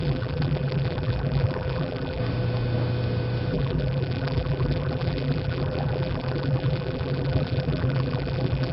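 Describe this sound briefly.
Steady low electrical hum with a few fainter high steady tones over it. A handful of faint ticks now and then.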